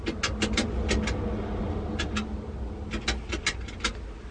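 Push buttons on a payphone keypad being pressed one after another to dial a number: a run of sharp clicks at an uneven pace, some in quick pairs, over a steady low rumble.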